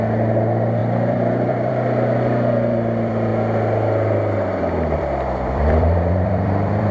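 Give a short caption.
UAZ-469 engine running under throttle as the 4x4 spins circles on ice.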